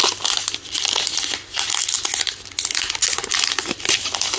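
Foil wrapper of a Digimon Card Game booster pack crinkling and tearing as it is opened by hand, an irregular crackle.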